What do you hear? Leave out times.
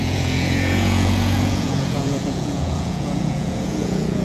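Road noise from a moving vehicle, a steady engine hum and tyre noise on a wet road.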